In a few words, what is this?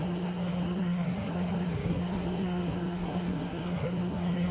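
diesel locomotive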